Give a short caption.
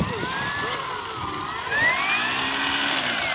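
Electric brushless outrunner motor and 15-inch propeller of an E-flite Carbon-Z Cub RC plane being throttled up and back down several times, its whine and prop buzz rising and falling in pitch with each run-up.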